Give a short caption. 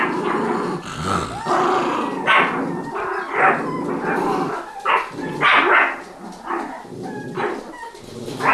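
Jack Russell Terrier puppies growling and yipping as they play, with short, sharp barks breaking in again and again.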